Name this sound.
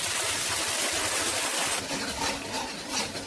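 sizzling sauce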